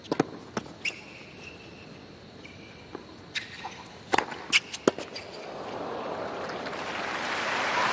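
Tennis rally on a hard court: sharp racquet strikes and ball bounces at irregular spacing, with brief sneaker squeaks. From about five and a half seconds in, crowd applause swells and keeps growing.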